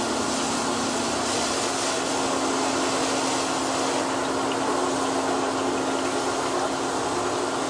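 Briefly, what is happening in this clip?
Fire hose spraying water onto a smoking burned building.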